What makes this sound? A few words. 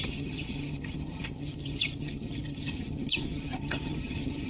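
tailorbird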